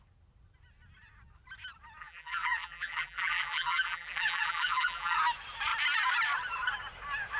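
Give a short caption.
A flock of wild geese calling, many honking calls overlapping.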